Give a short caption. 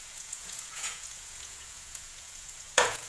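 Finely chopped garlic sizzling steadily in hot oil in a nonstick pan.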